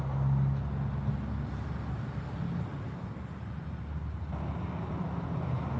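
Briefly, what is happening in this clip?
Road traffic: trucks and cars passing, with the low hum of heavy engines rising and falling as they pull through.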